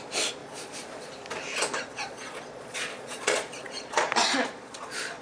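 Several separate clinks and clatters of dishes and cutlery being handled, about one every second.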